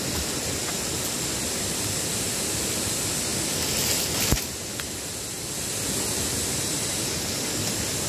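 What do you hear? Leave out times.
Woven bamboo lattice panels knocking and clattering as they are handled, a few scattered sharp knocks.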